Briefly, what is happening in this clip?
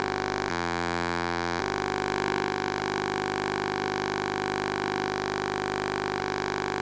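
Steady electrical hum and buzz over a constant hiss, made of many fixed tones that hold at an even level without a break.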